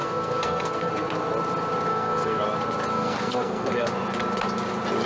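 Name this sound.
voices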